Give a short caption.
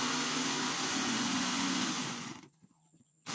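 Corded electric jigsaw cutting a curve in a palochina (pine) board: a steady motor whine with the rasp of the reciprocating blade.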